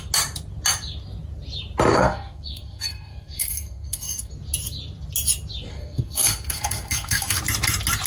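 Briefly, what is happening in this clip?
A metal spoon taps several times against a bowl.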